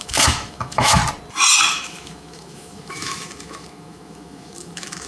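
Kitchen knife slicing through a bunch of garlic chives onto a wooden cutting board: three crisp strokes in the first two seconds, then faint rustling of the cut chives.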